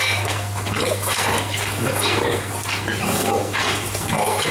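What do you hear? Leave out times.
Many sows in steel sow stalls grunting in short, overlapping calls, with occasional clanks of the metal stall bars, over a steady low hum.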